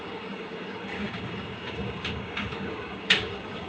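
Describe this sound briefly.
Glass window panes being slid open in their frames behind an iron grille, giving a few scrapes and knocks.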